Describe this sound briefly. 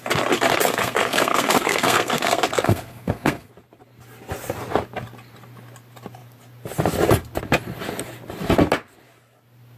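Raffle entries being stirred and rummaged through in a container.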